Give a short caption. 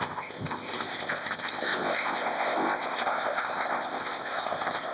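Dogs splashing as they swim through pond water.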